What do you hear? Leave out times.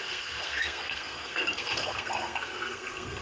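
Thin chicken curry gravy simmering in a pot on a gas burner, the liquid faintly bubbling.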